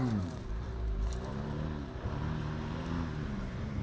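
Jeep Wrangler Rubicon's engine revving up and down while spinning donuts in loose sand. The revs fall away sharply at the start, then rise and fall several times.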